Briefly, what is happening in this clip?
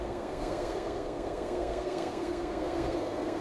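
SEPTA Market-Frankford Line subway car running at speed through the tunnel, heard from inside the car: a steady loud roar of wheels and motors with a humming tone.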